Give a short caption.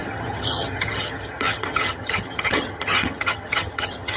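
Dry earth and gravel scraped by a hand tool.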